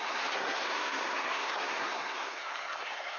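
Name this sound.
waves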